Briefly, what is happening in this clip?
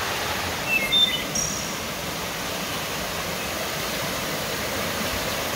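Steady rush of a small rocky creek cascading down a series of little waterfalls.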